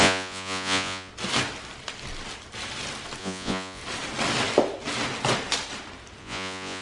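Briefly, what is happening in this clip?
Plastic packaging sheet rustling and crinkling in irregular bursts as an electric scooter wrapped in it is handled and lifted out of its box.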